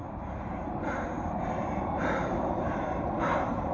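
A man breathing hard and out of breath after a set of burpees, three heavy breaths about a second apart, over a steady low rumble.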